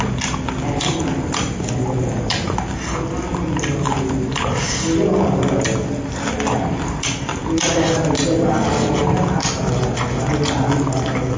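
A person eating rice and chicken curry by hand from a steel plate: wet chewing and mouth smacks with many short, sharp clicks scattered throughout, and a louder low swell near the end.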